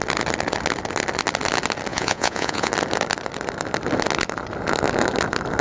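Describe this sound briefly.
Standard 'The Great Splendor' ground fountain firework spraying sparks: a steady hiss with dense, rapid crackling throughout.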